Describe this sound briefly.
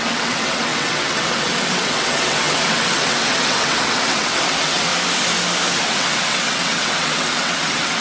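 Taipei Metro Wenhu Line rubber-tyred automated train running along the elevated guideway: a steady rushing hiss of tyres and traction equipment.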